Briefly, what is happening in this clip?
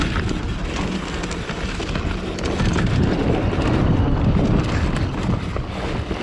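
Wind buffeting the microphone in a low, steady rumble as a mountain bike rides a trail, with scattered knocks and rattles from the bike over rough ground.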